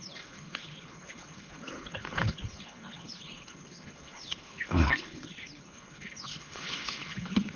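A steady, high-pitched insect drone with scattered short bird chirps. Two brief louder sounds come about two and a half and four and a half seconds in.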